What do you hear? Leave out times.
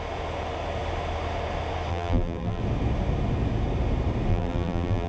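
General Electric J79 jet engine of a jet-powered semi truck running loud, a dense rushing noise.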